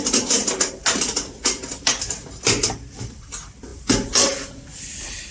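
Irregular clicks and knocks of hands handling a wet-and-dry vacuum cleaner and its parts, stopping about a second before the end; the vacuum's motor is not running.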